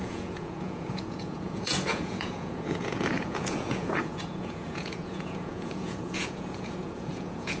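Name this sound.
arrow handling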